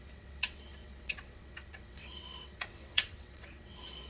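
A handful of faint, sharp metal ticks and scrapes as a small hand-held drill bit works in the clogged decompression-valve hole of a McCulloch PM 700 chainsaw's cylinder, clearing out the blockage.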